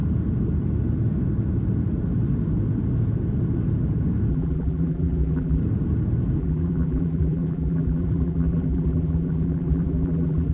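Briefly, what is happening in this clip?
Cabin noise inside a Boeing 737 airliner: a steady, loud low rumble of jet engines and airflow, with a faint whine above it and no change throughout.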